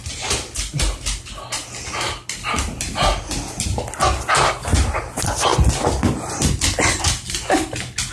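A doodle dog playing with his ball on a hardwood floor: many irregular clicks and scuffs, with a few short, falling vocal sounds from the dog.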